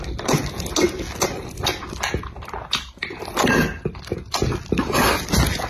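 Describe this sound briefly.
Close-miked eating sounds: wet chewing and lip-smacking on chicken thigh meat pulled from the bone.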